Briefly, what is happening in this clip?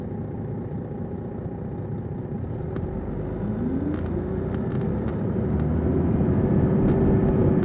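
Detroit Diesel Series 60 diesel engine of a 2002 MCI D4500 coach bus, heard on board.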